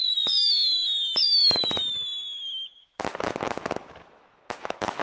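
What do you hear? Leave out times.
Weco Matrix 54-shot, 15 mm fan battery firing.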